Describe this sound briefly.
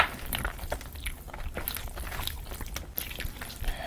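Close-miked chewing and biting as mouthfuls of mutton kabsa rice are eaten by hand, going on steadily, with a few sharper, louder clicks standing out.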